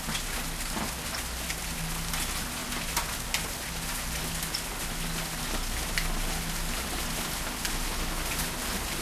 Heavy rain getting stronger under a roof
Recorded from a window of a farmhouse. You hear the heavy rain coming down in the garden, water dripping from the roof and the rain getting stronger. In the end there is a weird sound, maybe an airplane.
Recorded in Gasel, Switzerland.
raining, field-recording, drops, raindrops, atmosphere, dripping, ambiance, storm, ambient, soundscape, nature